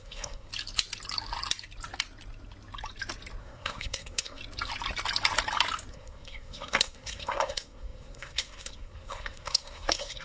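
Liquid poured from a plastic pitcher, trickling and dripping onto a stacked pyramid of ice cubes, with many sharp clicks throughout.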